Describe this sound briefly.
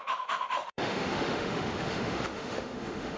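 A sequence of animal sounds.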